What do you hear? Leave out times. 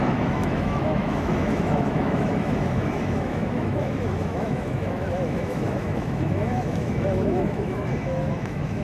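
Airbus A340-600's four Rolls-Royce Trent 500 turbofans passing overhead in a flypast.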